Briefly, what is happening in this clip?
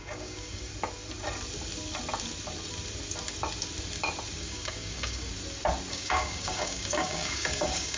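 Minced garlic and ginger sizzling in hot oil in a nonstick pan.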